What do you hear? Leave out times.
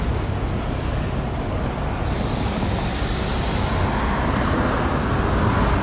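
Choppy seawater splashing and wind buffeting the microphone over a steady low engine rumble.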